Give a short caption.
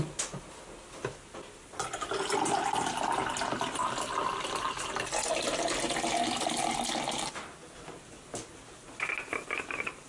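Wood-burning stove being tended: dense crackling, crumpling and sharp clicks as the fire is lit and fed.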